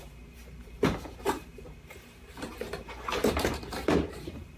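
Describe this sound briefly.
Cardboard and molded pulp packaging of a laptop box being handled: scattered knocks, taps and scrapes.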